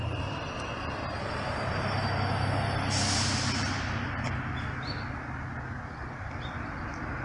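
Large tour coach's diesel engine running low as the bus manoeuvres, swelling for a couple of seconds, with a short hiss of air brakes a little past three seconds in.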